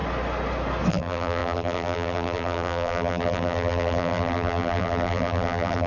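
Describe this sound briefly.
Semi truck's diesel engine idling steadily, with a few scattered sharp clicks and clunks as the air-line gladhands and trailer electrical cord are handled at the back of the cab.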